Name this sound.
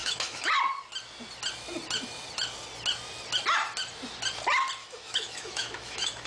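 dog barking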